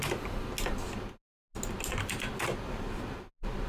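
Typing on a computer keyboard: an irregular run of key clicks while code is entered, broken by two brief drops to dead silence.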